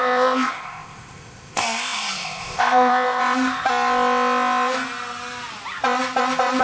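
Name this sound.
air horn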